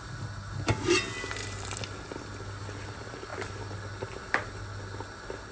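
Aluminium stockpot lid lifted off with a metallic clatter and brief ringing about half a second in, over the steady low bubbling of water at a full boil. A single light metal knock about four and a half seconds in as a steel bowl is set into the pot to steam.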